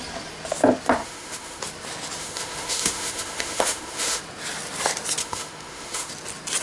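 Handling noises from opening a product box by hand: scattered soft knocks, taps and scrapes as the lid is worked off, the loudest two close together about half a second in.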